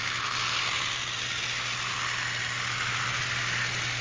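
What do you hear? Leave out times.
Battery-operated TrackMaster toy train engine running along plastic track: a steady whirring, rattling drone of its small geared motor and wheels, with a steady low hum underneath.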